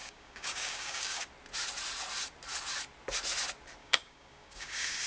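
Chalk pastel rubbed across pastel paper in a series of short strokes, about five of them, with one sharp click about three and a half seconds in.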